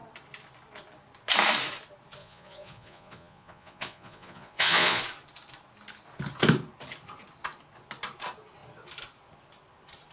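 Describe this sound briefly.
Clicks, taps and snaps of plastic parts and tools as a laptop's screen panel is taken apart. Four short rasping bursts.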